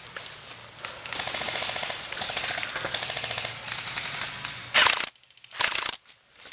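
Airsoft electric gun firing on full auto, a fast, even rattle lasting a couple of seconds. Two short, louder bursts of noise follow near the end.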